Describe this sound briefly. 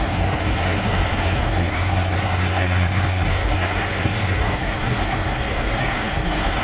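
Loram rail grinder train running along the track, a steady deep engine hum under a broad harsh mechanical noise that slowly grows louder as it draws near.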